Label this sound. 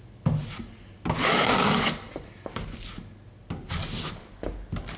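drywall knife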